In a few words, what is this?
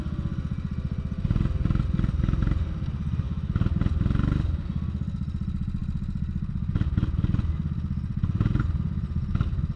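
go-kart engine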